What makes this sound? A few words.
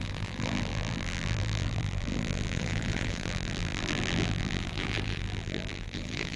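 engine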